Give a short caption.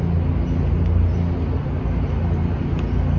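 Lawn mower engine running steadily at a distance, a low even hum.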